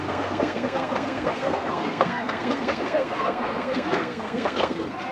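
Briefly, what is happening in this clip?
Splashing from children kicking across a pool on kickboards, under the steady chatter and calls of a crowd of spectators.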